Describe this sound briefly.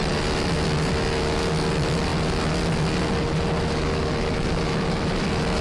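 Honda Sonic 150R's single-cylinder engine through an aftermarket Proliner exhaust, accelerating hard on the road.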